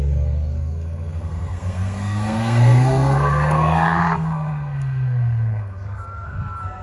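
Honda Civic Type R's turbocharged four-cylinder accelerating past, its engine note climbing in pitch, loudest about two and a half seconds in, then dropping and fading as the car pulls away. A deep engine rumble from another car fades out at the start.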